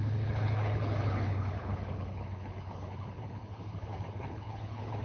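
Great Western Railway High Speed Train with Class 43 diesel power cars passing through a station. A steady low diesel hum sits under loud wheel-and-rail noise, dips slightly as the coaches go by, and swells again near the end as the rear power car passes.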